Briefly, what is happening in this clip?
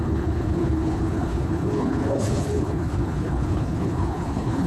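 Hogwarts Express train pulling out of the station, giving a steady low rumble as it moves away.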